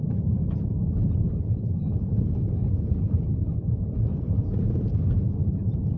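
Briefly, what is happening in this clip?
Road noise inside a vehicle's cabin while driving on a rough dirt two-track: a steady low rumble of engine and tyres, with scattered small knocks and rattles.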